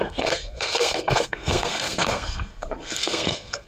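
Paper and bookbinding board being handled on a cutting mat: crinkling and rustling of the sheets with small taps and knocks, and a longer sliding rustle about three seconds in.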